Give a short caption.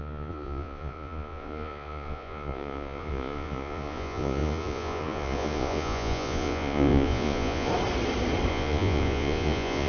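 Tokyo Metro 7000 series train with Hitachi IGBT-VVVF drive pulling into the platform and braking to a stop: wheel and motor noise swells, the motor whine falls in pitch as it slows, with high brake and wheel squeal.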